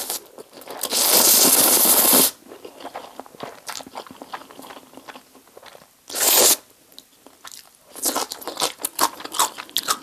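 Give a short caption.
Close-miked eating of spicy fire noodles.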